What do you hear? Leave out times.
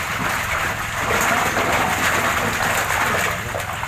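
Water splashing and sloshing in a shallow concrete catfish pond as a man wades and scoops catfish with a hand net.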